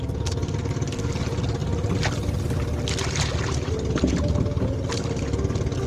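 Outrigger fishing boat's engine idling steadily, with a few brief clicks over it.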